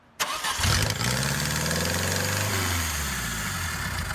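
Saturn 1.9-litre four-cylinder engine starting about half a second in and running at a high idle with loud exhaust noise blowing out of the open EGR valve port. The loud exhaust and high idle are a good sign that the EGR passages to the exhaust and the intake manifold are clear.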